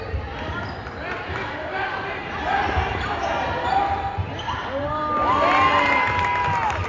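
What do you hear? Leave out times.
Basketball dribbled on a gymnasium's hardwood floor during live play, amid players' and spectators' voices calling out, with the hall's echo.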